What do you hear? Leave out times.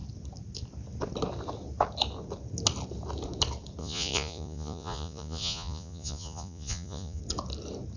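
Close-miked chewing of a mouthful of rice and pabda fish curry, with irregular wet mouth clicks and smacks.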